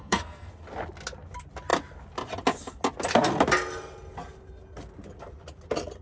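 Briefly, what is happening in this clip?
Hand tools clinking and knocking against metal under a truck while bolts on a 4L60E automatic transmission are worked loose: scattered sharp metallic clicks.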